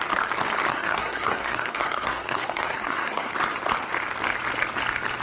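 Audience applauding, many hands clapping together, fading near the end.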